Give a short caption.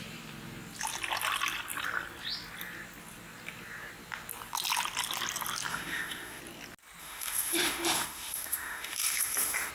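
Pineapple juice pouring from a steel pot into plastic cups, a soft liquid splashing.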